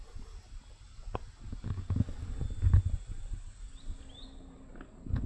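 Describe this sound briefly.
Outdoor ambience of a jungle park: a steady high-pitched insect drone over a low wind rumble, with a few soft thumps.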